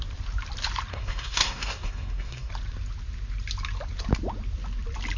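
Shallow ditch water sloshing and trickling, with several separate splashes as hands or feet move through it, over a steady low rumble.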